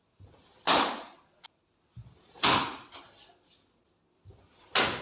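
Three sharp, loud slaps of karate punches hitting a sheet of newspaper hung from a stand, spaced about two seconds apart. Each is led by a soft thud of a bare foot stepping in.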